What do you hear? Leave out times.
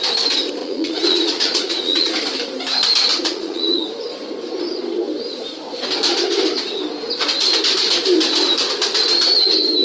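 A flock of domestic desi high-flying pigeons cooing continuously in their loft, with thin high chirps over the top. Bursts of wing flapping come and go.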